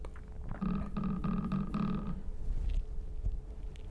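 A short throaty vocal sound from a person about a second in: one low pitched sound broken into four or five quick pulses over about a second and a half.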